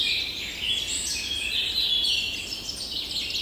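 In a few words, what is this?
birds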